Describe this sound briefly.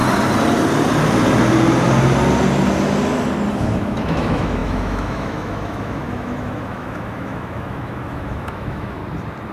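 A road vehicle passing by.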